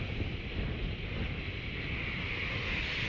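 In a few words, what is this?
wind noise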